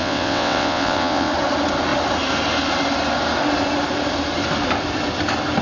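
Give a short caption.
JCB crawler excavator's diesel engine running steadily under load as the arm and bucket work the soil, with a steady low hum.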